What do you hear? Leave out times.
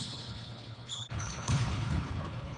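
Pickup basketball on a hardwood gym floor: the ball bouncing with sharp thumps, sneakers squeaking in short high chirps, and players' voices calling out, all echoing in the hall.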